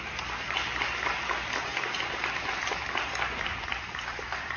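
Audience applauding, a dense patter of clapping that begins to die down near the end.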